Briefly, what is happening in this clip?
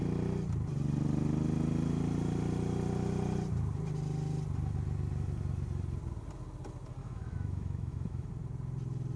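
Honda Transalp XL650V's V-twin engine riding hard through bends. It rises in pitch as it accelerates, and several times it breaks off briefly and falls away as the throttle is closed.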